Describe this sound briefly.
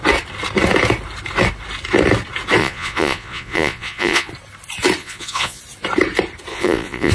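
Hard clear ice being bitten and chewed.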